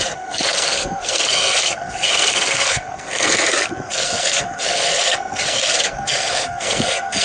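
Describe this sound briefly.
Wood lathe turning a laminated wood blank while a gouge cuts it: a rasping, scraping hiss of shavings coming off, broken by many short gaps as the tool lifts and re-engages. A steady tone runs underneath.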